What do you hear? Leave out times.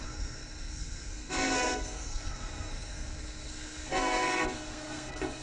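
Union Pacific diesel locomotive's air horn sounding for a grade crossing.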